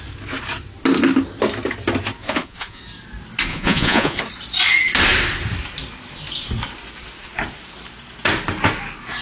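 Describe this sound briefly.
Handling noise from a handheld phone being carried through rooms: scattered clicks and knocks.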